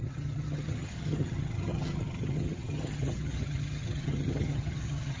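A motor vehicle's engine running steadily with a low hum and a constant hiss over it; the sound cuts in suddenly a moment after the start.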